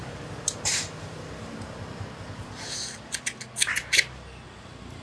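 Eating a cooked sea crab by hand and mouth: a couple of short clicks about half a second in, then a quick run of sharp shell cracks and sucking sounds around three and a half seconds in as the crab body is bitten.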